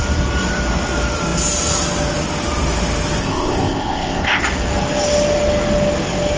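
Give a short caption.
Toyota forklift's engine running steadily as the truck drives.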